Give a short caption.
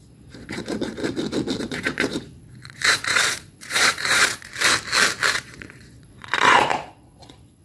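Hook-and-loop fastener pads on the halves of a plastic toy kiwi ripping apart and rubbing: a series of crackling rips in two groups with a quiet gap between.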